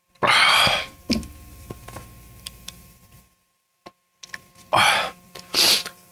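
A man's heavy sighing exhales, one about half a second in and two close together near the end, as he breathes against the burn in his mouth from a super-hot chili chip. Faint clicks in between.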